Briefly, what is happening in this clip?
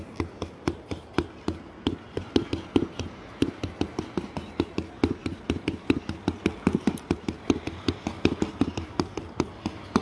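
Fists striking a stack of car tyres used as a punching bag.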